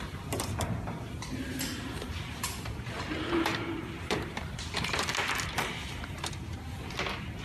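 Scattered sharp plastic clicks and knocks as the shell of a C30B robot vacuum is handled and turned over on a workbench, over a low steady room hum.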